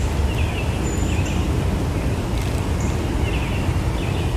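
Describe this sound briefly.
Outdoor woodland ambience.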